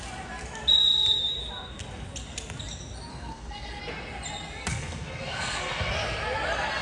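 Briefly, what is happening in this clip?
Indoor volleyball in a large gym.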